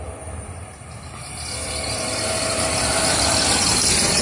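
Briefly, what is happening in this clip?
Diesel locomotive air horn sounding long blasts in the distance, three in a row.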